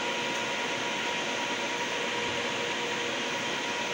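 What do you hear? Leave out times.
Trane chilled-water unit running, a steady rush of fan and machinery noise with a faint steady hum.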